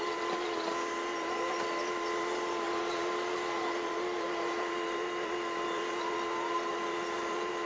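Gas pump dispensing fuel into a car's tank: a steady whine of several tones with fuel rushing through the nozzle, stopping suddenly near the end as the fill ends.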